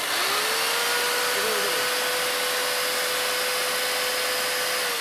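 Electric chainsaw with a 16-inch bar running free without cutting: the motor spins up in the first half second to a steady high whine with the chain rattling, and dips briefly near the end as the trigger eases.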